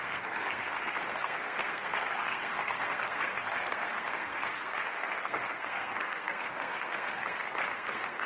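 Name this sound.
applause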